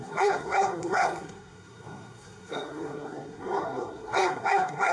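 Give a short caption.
Dog barking indoors in a shelter kennel.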